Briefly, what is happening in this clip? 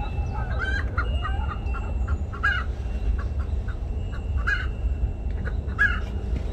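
Birds calling in the background.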